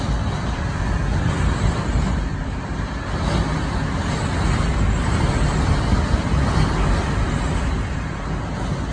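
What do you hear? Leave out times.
Typhoon wind and heavy rain: a steady roar with surging gusts, over several short clips.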